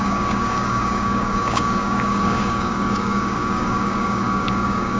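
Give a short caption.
A steady mechanical hum with a low drone and a higher tone.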